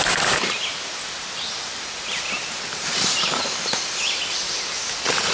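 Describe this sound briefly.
Rustling and crinkling of a fabric stuff sack and its contents being handled, with scattered short clicks.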